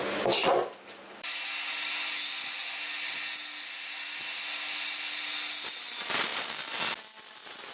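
A cordless impact driver drives a screw into a wooden board, rattling and shifting in pitch, and stops about a second in. After that comes a steady hiss with a faint low hum, with a few short knocks near the end.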